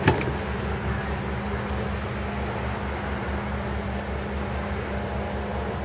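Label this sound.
hum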